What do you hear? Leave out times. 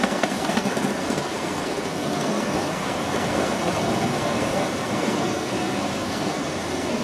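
Gauge 1 model trains running on the layout: a steady rumble and clatter of wheels on the track.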